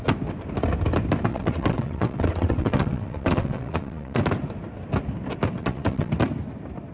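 Aerial firework shells bursting in a dense, continuous barrage of sharp bangs and crackles over a steady low rumble.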